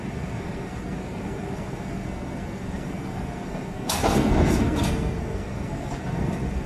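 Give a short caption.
Railway wagon shifter machinery running with a steady hum under an open freight wagon.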